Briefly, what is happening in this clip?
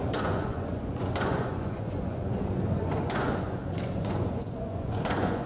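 Squash rally.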